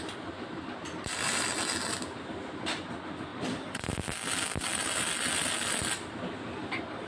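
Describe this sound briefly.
Electric arc welding on stainless steel tubing.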